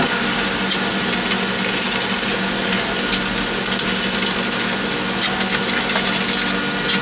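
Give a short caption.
Ratchet wrench clicking in short rapid runs with pauses between them as casing bolts are driven into a centrifugal pump's volute.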